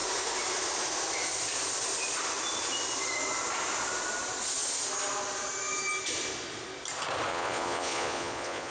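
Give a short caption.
R68 subway train pulling into the station and braking to a stop: a loud rumble of steel wheels on rail, with a whine that falls in pitch as it slows.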